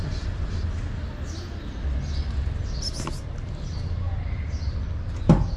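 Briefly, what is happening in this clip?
Street ambience.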